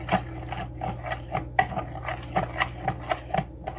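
Metal fork stirring melted clear melt-and-pour soap base in a plastic measuring cup, its tines tapping and scraping against the cup in light, irregular clicks, a few each second, as small clumps are worked out of the base.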